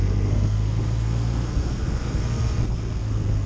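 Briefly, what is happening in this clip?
BMW touring motorcycle's engine running steadily at cruising speed, with constant wind noise on the microphone.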